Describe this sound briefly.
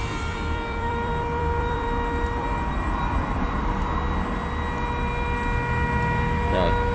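A steady machine hum: one held tone with its overtones over a low rumble, unbroken throughout.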